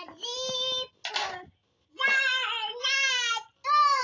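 A child singing in a high voice, several short held notes in separate phrases, with a brief breathy hiss between them about one and a half seconds in.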